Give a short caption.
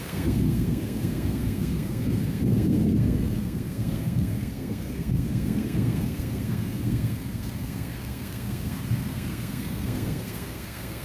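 Steady rain falling on leafy foliage.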